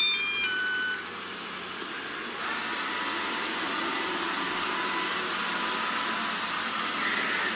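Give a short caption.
ECOVACS Deebot DN79S robot vacuum cleaner switched on with a click of its top button.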